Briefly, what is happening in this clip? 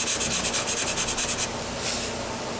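Black Sharpie marker scribbling on card stock in quick back-and-forth strokes, colouring in a solid area.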